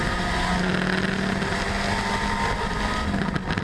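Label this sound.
race car engine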